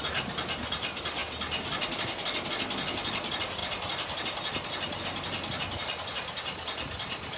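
New Holland BR780 round baler running, its drive chains and pickup making a fast, even clatter over the low, steady hum of the tractor engine driving it.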